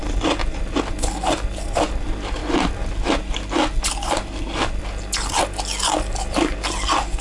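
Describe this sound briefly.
Person biting and chewing freezer frost and ice chunks: many crisp, irregular crunches.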